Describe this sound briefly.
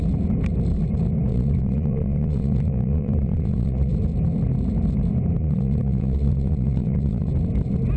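Steady low buffeting of wind and road rumble on a bicycle-mounted camera's microphone as the bike rolls along asphalt.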